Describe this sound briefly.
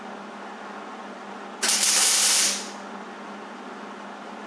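Hobart 140 MIG welder laying a single tack weld on thin sheet metal.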